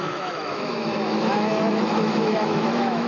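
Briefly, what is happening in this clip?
Electric kitchen blender running steadily, grinding moringa leaves with rice-washing water, with people's voices in the background.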